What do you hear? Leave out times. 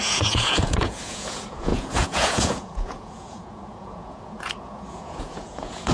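Close, irregular handling noise.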